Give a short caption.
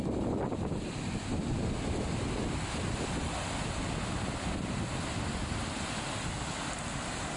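Surf washing up on a sandy beach, with wind buffeting the microphone in gusts.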